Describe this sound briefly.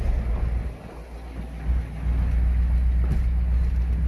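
Inside a 1960 Cadillac Eldorado Seville on the move: a steady low rumble of engine and road.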